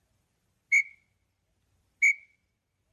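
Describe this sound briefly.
Small-billed tinamou (inhambu-chororó) singing.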